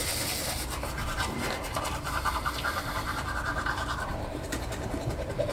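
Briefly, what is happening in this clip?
Teeth being brushed with a toothbrush: rapid scratchy back-and-forth scrubbing.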